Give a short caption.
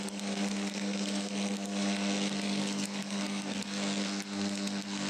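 Stick (shielded metal arc) welding on flat steel.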